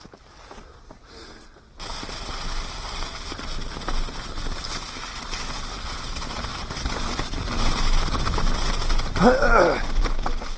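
Mountain bike tyres rolling fast over a thick layer of dry leaves, a steady crackling rush over low rumble that starts about one and a half seconds in. A brief voice cuts in shortly before the end.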